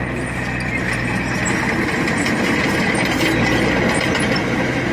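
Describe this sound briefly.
Komatsu bulldozer's diesel engine running steadily, with a steady high whine over it and scattered knocks from the machine working.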